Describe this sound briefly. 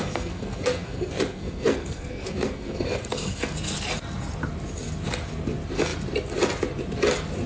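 Chewing and crunching shaved ice close to the microphone.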